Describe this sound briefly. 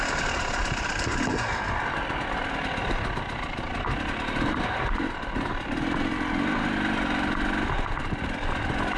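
KTM dirt bike engine revving up and down.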